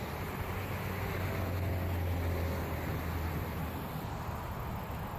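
A car engine droning at a distance, strongest about two seconds in and then fading, over a steady hiss of wind and road noise.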